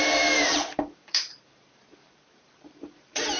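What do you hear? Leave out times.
Cordless drill-driver driving screws through the flanges of concealed cup hinges into a door panel, in four short runs. The motor whine rises in pitch as the trigger is squeezed and drops as each screw seats.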